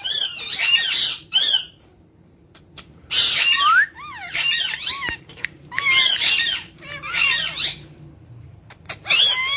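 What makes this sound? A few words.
parakeet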